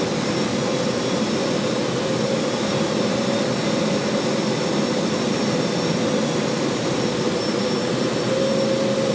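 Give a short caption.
Light high-wing airplane's engine and propeller running steadily in flight, heard from inside the cabin.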